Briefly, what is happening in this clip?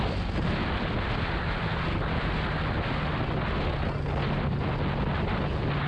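Kawasaki motorcycle engine running at a steady cruising pace under heavy wind noise on the microphone.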